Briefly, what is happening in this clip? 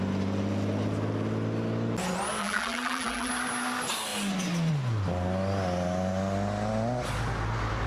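Car engines revving as cars accelerate away past the roadside one after another.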